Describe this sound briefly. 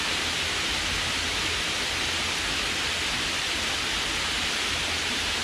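Water pouring over a low concrete dam spillway and splashing into the pool at its foot: a steady rushing hiss that does not change.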